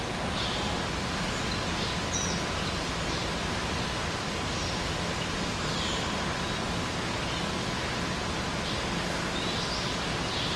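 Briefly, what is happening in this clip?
Steady background hiss with a faint constant hum, and small birds chirping faintly and intermittently over it.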